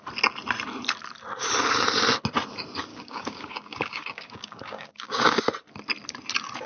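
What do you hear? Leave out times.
Close-miked eating of spicy instant ramen noodles and soft tofu: several long, loud slurps of noodles and broth with chewing and small clicks between them.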